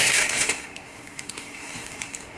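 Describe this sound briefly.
Clear plastic bag crinkling as it is handled and pulled over a tray of dried henna leaves.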